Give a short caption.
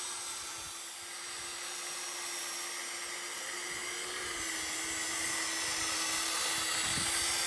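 Handheld electric grinder-polisher with a diamond pad wet-grinding the surface of a cured concrete countertop.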